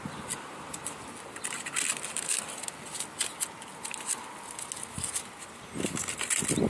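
Blue painter's masking tape being peeled off a car bumper and crumpled by hand. It makes a few sharp crackles and rustles, loudest about one and a half seconds in and again near the end.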